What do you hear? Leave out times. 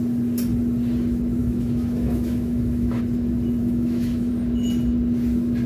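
Steady mechanical hum of pizzeria kitchen equipment: one low, unbroken tone over a constant rumble. Scattered light knocks and clicks of containers and utensils sound through it.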